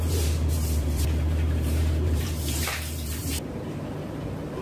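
Toothbrush scrubbing teeth in quick repeated strokes over a steady low hum. About three and a half seconds in, the sound cuts to a quieter, even background noise.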